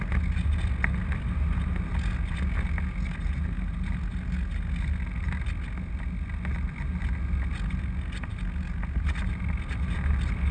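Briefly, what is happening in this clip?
Steady low rushing of wind over a GoPro camera riding on a Parkzone Radian Pro RC glider in flight.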